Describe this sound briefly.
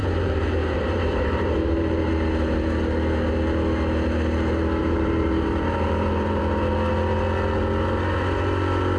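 Race car engine running hard, steady and loud, its pitch dipping and climbing back several times.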